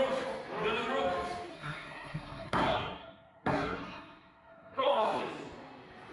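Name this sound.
wrestling ring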